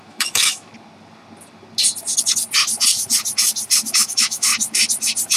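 Rubber hand air blower squeezed to blow dust off watch parts: two strong puffs of air about half a second in, then a rapid run of short hissing puffs, about six a second, from about two seconds in.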